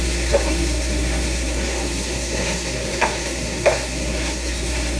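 Chicken and shrimp fried rice sizzling in a frying pan as a spatula stirs it, with a few clinks of the spatula against the pan, the loudest about four seconds in.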